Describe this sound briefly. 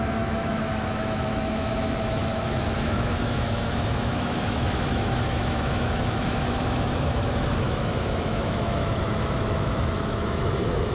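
FPV racing drone's electric motors and propellers whining over heavy wind rush on the onboard camera.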